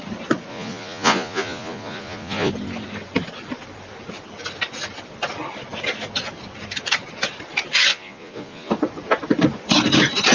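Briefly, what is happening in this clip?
Hands working on the plastic interior trim of a 2004 Honda Civic.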